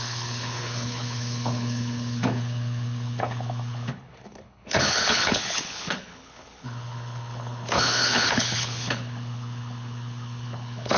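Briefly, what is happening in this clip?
Vibratory bowl feeder of an automatic-feed screwdriver humming steadily.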